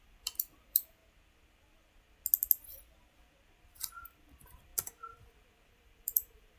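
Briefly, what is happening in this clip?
Computer mouse clicking at irregular intervals, single clicks and quick double clicks, while dimensions are placed in a CAD program.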